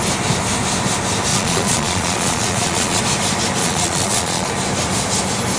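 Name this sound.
steam locomotive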